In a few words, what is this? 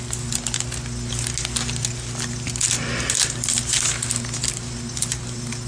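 handling noise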